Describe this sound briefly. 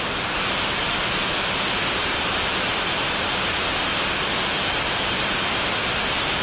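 Constant loud static hiss, even and unchanging, with no rhythm or separate sounds in it.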